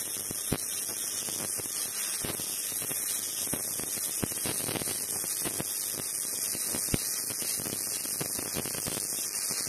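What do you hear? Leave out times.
Flux-core arc welding with a Parkside PIFDS 120 B2 inverter welder.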